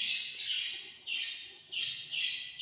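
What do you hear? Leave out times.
Budgerigar chicks in the nest box chirping.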